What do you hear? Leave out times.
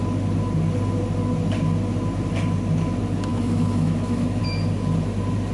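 Electrolyte analyzer running a measurement cycle: a steady mechanical hum with a regular pulsing beat, typical of its pump drawing the sample through the electrodes.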